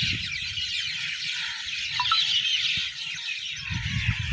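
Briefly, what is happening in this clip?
Dense, steady high-pitched chorus of birds chirping over the fields.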